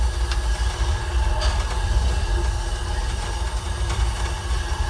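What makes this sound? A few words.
train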